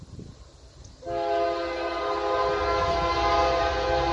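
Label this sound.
train horn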